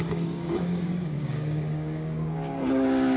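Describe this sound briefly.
Drag-racing motorcycle engine running hard at high revs, its pitch holding nearly steady with small dips.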